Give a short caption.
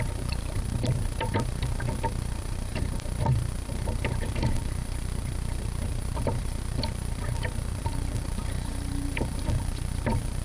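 Small waves lapping and knocking against a plastic kayak hull as it drifts, over a low steady rumble.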